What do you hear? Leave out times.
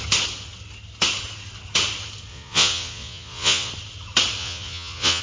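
A curved chopping blade hacking at dry branches.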